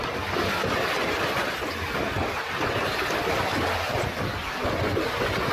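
Shallow surf washing at a sea beach, with wind buffeting the microphone in uneven gusts.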